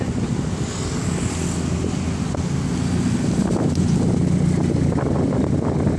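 A sports car's engine running as the car drives up and pulls to a stop, settling into a steady idle about three and a half seconds in. Wind buffets the microphone.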